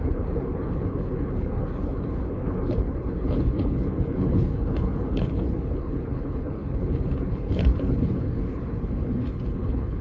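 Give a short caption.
Steady road and engine rumble inside a moving car's cabin.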